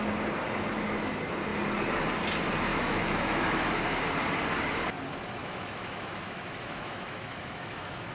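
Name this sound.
bus engine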